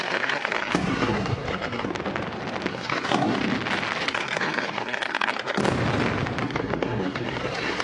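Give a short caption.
Aerial firework shells bursting in a dense, overlapping barrage with crackling throughout.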